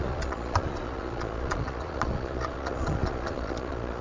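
Light, sharp clicks and taps at irregular intervals, about a dozen, from small tools and laptop parts being handled during work on a laptop motherboard. Under them runs a steady low rumble.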